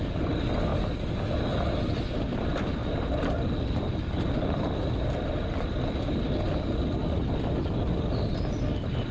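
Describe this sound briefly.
Wind buffeting and road rumble on the microphone of a handlebar-mounted action camera on a moving bicycle: a steady, heavy low rush with a few sharp knocks from bumps in the road.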